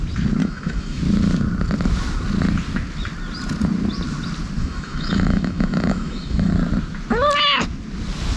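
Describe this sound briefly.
Ginger tabby cat purring steadily in a slow rhythm while being stroked.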